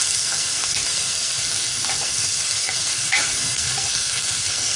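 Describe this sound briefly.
Shallots and fried coconut pieces sizzling in hot oil in a pan, the hiss easing slowly as they soften.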